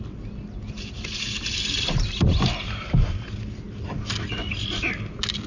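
Handling noise of a northern pike held on a lip gripper in a kayak: a brief hiss, then two dull thumps less than a second apart, with a few faint short bird chirps.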